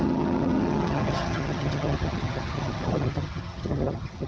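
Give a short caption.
The outboard motor of a small pontoon barbecue boat running steadily under way.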